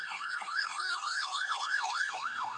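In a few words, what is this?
siren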